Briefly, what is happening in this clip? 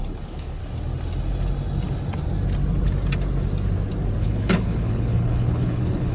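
Road and engine noise heard from inside a moving car on a rain-wet road.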